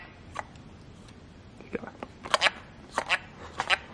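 Plastic paintball grenade being worked by hand: a scatter of short, sharp plastic clicks as it is twisted and pressed, without going off. It is believed to be broken.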